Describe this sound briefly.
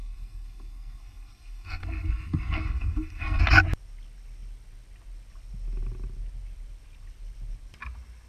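Water sloshing and splashing against a kayak's hull on open sea, over a steady deep rumble of wind on the camera microphone.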